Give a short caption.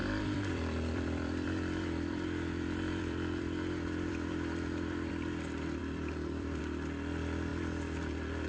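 Dirt bike engine running steadily while riding a trail, its pitch changing a few times as the throttle is worked.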